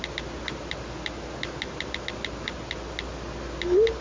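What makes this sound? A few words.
phone keyboard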